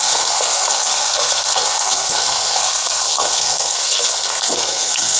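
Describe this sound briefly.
Cubes of suran (elephant foot yam) deep-frying in hot oil in a kadhai.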